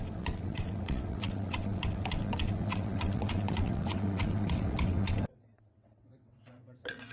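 Wooden pestle pounding garlic and ginger into a paste in a wooden mortar: a steady run of sharp knocks, about three to four a second, that stops abruptly about five and a half seconds in.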